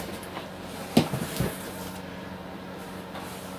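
A small cardboard box being handled and set down on a bench. There is a light tap, then one sharp knock about a second in and a duller thump just after, over a steady low hum.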